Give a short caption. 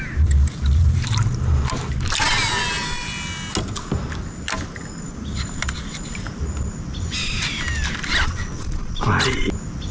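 Wild birds chirping and calling, with a few sharp clicks from fishing tackle.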